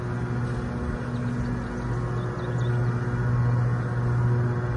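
Package of honeybees buzzing in a steady, low drone, swelling slightly in the middle.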